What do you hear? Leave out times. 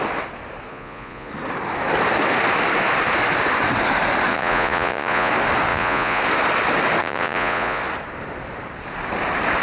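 Small waves breaking and washing up a sandy beach.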